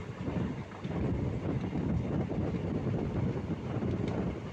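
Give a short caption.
Express train running at speed, heard from a passenger coach: a steady rushing noise with the wheels clattering over the rail joints.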